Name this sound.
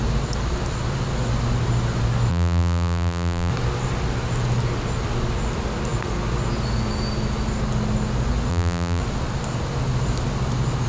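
fire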